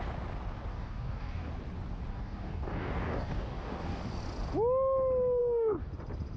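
Wind buffeting the microphone and surf washing over rocks, steady throughout. About five seconds in, a loud drawn-out 'oh!' exclamation is held on one slightly falling pitch for about a second and cuts off.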